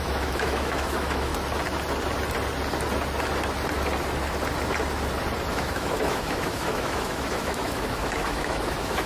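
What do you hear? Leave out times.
Steady rain falling: a soft even hiss with scattered ticks of single drops, over a low steady rumble.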